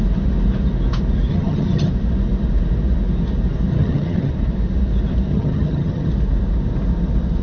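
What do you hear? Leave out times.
Airbus A320 jet engines and airframe rumbling steadily, heard from inside the passenger cabin while the airliner rolls slowly on the ground.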